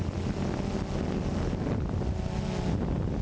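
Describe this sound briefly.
Quadcopter drone's motors and propellers buzzing steadily in flight, with wind noise on the microphone.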